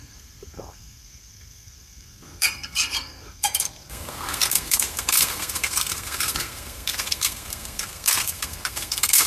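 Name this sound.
clatter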